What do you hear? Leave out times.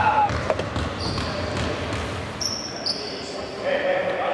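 A basketball bouncing on a wooden court, sharp knocks at irregular intervals, with voices of players and spectators in the sports hall around it.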